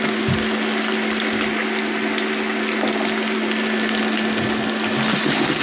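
Sliced onions and crushed garlic sizzling in hot oil in a karahi, being stirred with a wooden spatula. The frying hiss is steady over a low steady hum and grows louder near the end.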